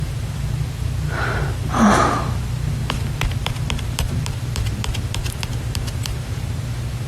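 A soft breathy sigh about one and a half seconds in, followed by a quick run of faint, sharp clicks, several a second for about three seconds, over a low steady hum.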